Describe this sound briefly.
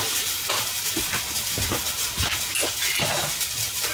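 Cheap travel immersion heater element running dry with no water, crackling and ticking irregularly as its coil heats toward red heat; it has no overheat protection.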